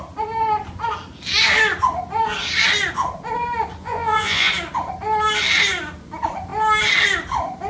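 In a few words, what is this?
baby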